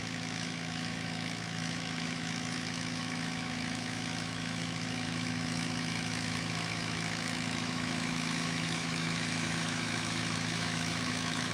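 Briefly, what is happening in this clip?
McCormick Farmall M tractor's four-cylinder engine running at a steady pitch under load while it pulls the sled, getting gradually louder.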